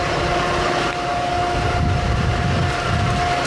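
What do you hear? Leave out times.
Diesel-electric freight train approaching slowly.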